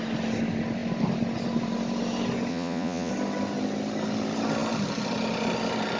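TVS Raider 125's single-cylinder engine running at cruising speed, with wind rushing on the microphone. Its steady note shifts about four and a half seconds in.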